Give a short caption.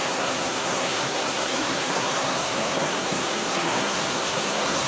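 River water flowing over rocks, a steady continuous rush.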